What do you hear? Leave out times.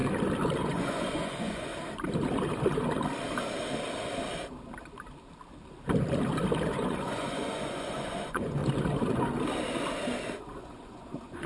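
A scuba diver's regulator breathing, heard underwater through the camera housing.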